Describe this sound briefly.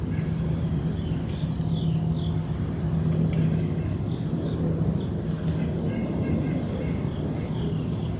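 Insects trill steadily at a high pitch, with scattered short chirps and a low steady hum underneath.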